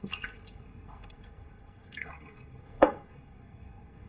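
Liquor poured from a bottle and drunk from small cups: faint liquid splashes and gulps with small clicks, then one sharp knock about three seconds in.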